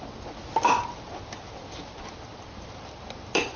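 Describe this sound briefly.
Hard plastic clicks and knocks as the Peugeot 307 rear light cluster and its bulb holder are handled.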